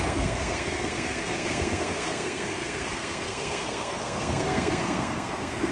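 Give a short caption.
Small sea waves washing over the concrete apron at the foot of a seawall and running back.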